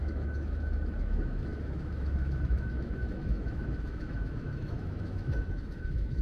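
Water-ballast funicular car running along its rails on the cable incline: a steady low rumble with a thin, constant high whine.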